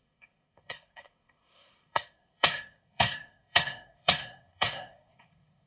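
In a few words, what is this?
hammer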